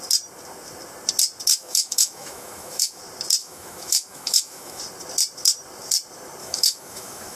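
Scarab out-the-front automatic knife being fired and retracted repeatedly with its thumb slider: a series of about fourteen sharp metallic snaps, some in quick pairs, as the spring-driven blade shoots out and snaps back into the handle.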